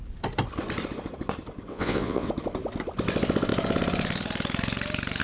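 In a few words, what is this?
engine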